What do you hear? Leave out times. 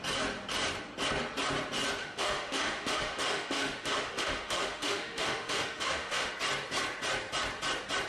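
Carrot being grated on the coarse side of a stainless-steel box grater standing on a wooden board.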